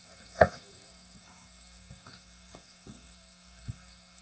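Steady electrical hum with room noise, broken by one sharp thump about half a second in and a few faint knocks.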